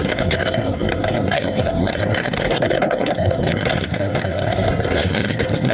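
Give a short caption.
Mountain bike riding over a dry dirt and gravel track, heard through a camera mounted on the bike or rider: a steady rumble of tyres and rattling with constant small clicks and knocks.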